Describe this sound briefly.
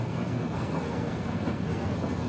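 Steady running noise of a 1987-built KTM-5 (71-605) tram in motion, heard from inside the passenger car: the low rumble of its wheels on the rails at an even speed.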